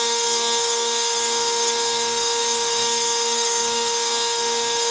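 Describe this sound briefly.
Paint spray gun blowing a steady hiss of compressed air supplied by the oil-free compressor.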